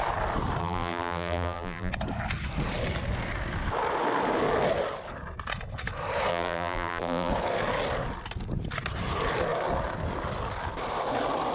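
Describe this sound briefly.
Skateboard wheels rolling over concrete ramps and flat ground, a loud steady rumble broken by several brief drops where the board leaves the surface.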